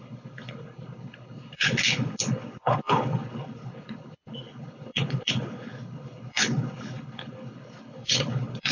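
Close-up eating sounds: short, sharp clicks and crackles from chewing and from hands working at seafood shells, coming in small clusters at about one and a half, two and a half, five, six and a half and eight seconds in.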